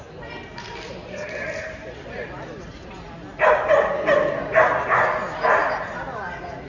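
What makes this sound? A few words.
dog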